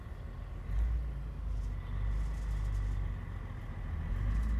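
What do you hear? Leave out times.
Mitsubishi Fuso (MBM) KL-MP37JK city bus under way, heard from inside the cabin: a deep, steady diesel engine and road rumble.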